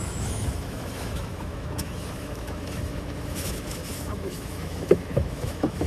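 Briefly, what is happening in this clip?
Garbage truck's diesel engine running as the truck drives slowly past at close range, a steady low drone.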